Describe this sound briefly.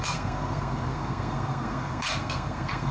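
Irregular sharp clicks and taps, about ten of them, as the metal housing and fittings of a Hunter Pacific Aurora ceiling fan are handled during installation, over a steady low hum.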